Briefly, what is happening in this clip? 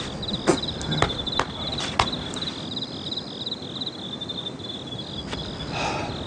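Crickets chirping in a steady, high, fast-pulsing trill.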